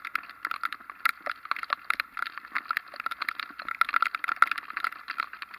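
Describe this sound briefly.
Raindrops striking a camera on a moving motorcycle.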